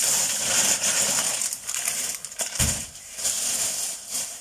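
Shopping bag and grocery packaging rustling and crinkling as items are rummaged out, with a thump about three seconds in.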